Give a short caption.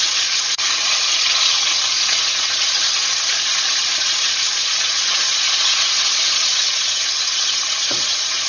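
Mackerel steak shallow-frying in a little oil in a wok, sizzling with small crackles.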